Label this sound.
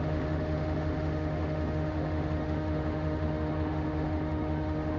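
train diesel engine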